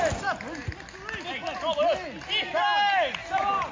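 Men shouting on a football pitch: several drawn-out, rising-and-falling calls overlap, loudest near the start and about three seconds in. A sharp knock comes right at the start.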